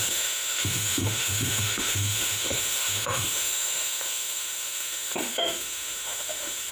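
A spoon stirring and scraping grated carrot cooked in butter and sugar in a nonstick pot, over a steady sizzle. The spoon knocks sharply against the pot three times in the second half, when the stirring eases off.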